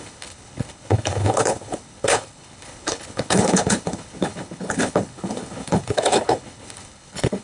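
Metal toggle latches on a plastic electrical enclosure being unclipped by hand and the lid starting to swing open: a string of sharp clicks and clacks from about a second in, with a last click near the end.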